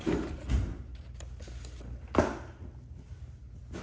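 Paper sheets and a folder being handled and shuffled: scattered rustles and light knocks, with one sharp, louder rustle-knock about two and a half seconds in.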